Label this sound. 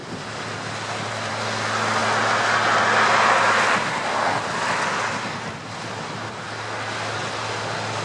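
waves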